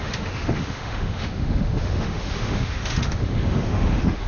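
Strong wind buffeting the microphone on the deck of a sailing catamaran under way, with the rush of waves along the hulls.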